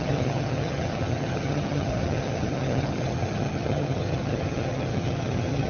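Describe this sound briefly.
Vehicle engines idling and running.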